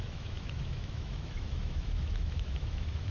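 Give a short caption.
Outdoor night ambience on a trail camera's microphone: a steady low rumble and hiss, with scattered faint ticks.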